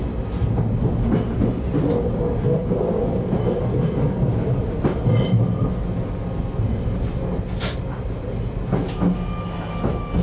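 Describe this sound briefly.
Z50000 electric multiple unit rolling slowly over the switches of a station approach.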